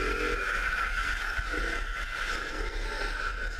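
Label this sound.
go-kart engine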